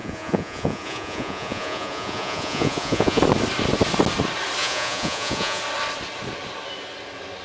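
Diesel freight locomotive passing close by at speed: loud engine noise with rapid clacks of wheels on the rails, loudest about three to four seconds in, then easing as the double-stack container cars roll past.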